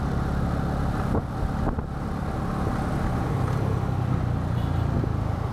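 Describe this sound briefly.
Small motorcycle engine running steadily at cruising speed, heard from the rider's seat.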